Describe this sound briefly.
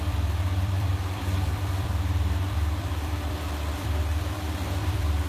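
Motorboat engine running steadily under way, a deep unbroken rumble, with the rush of water from the boat's wake.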